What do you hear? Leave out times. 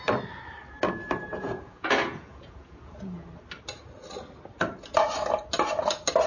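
A metal spatula clinks and scrapes against a steel cooking pot as chicken pieces are lifted out.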